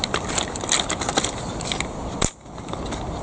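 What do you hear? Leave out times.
Light clicks and creaks of a plastic toy tractor's body and parts being handled and pressed together.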